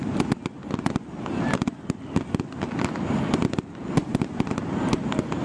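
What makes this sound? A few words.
fireworks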